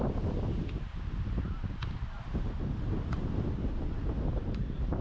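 Wind buffeting the microphone: a loud, steady low rumble. A few faint sharp taps come through it, the last near the end, fitting a volleyball being struck.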